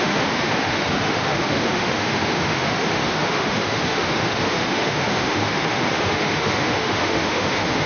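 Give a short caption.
Waterfall: white water rushing steadily down a rocky cascade close by.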